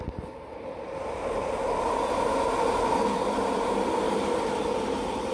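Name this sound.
train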